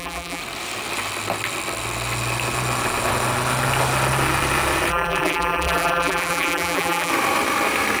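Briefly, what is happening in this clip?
Model diesel shunting locomotive running past on model railway track: its small electric motor hums and its wheels rattle on the rails.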